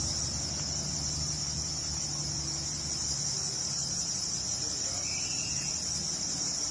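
A steady, high-pitched insect drone over the low, even hum of a vehicle engine idling, likely the pickup truck standing in the flood water. The engine hum drops away about three and a half seconds in, while the insect sound carries on.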